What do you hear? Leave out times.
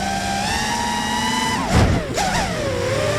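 Racing quadcopter's brushless motors and propellers whining, picked up by the camera on board.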